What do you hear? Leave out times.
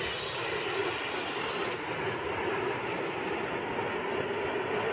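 Twin-engine widebody jet airliner on final approach, its jet engines running with a dense rumble and whine.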